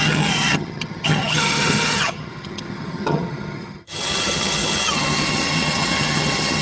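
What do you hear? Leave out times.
Cordless drill boring through steel plate with a step bit, its motor whining in three runs.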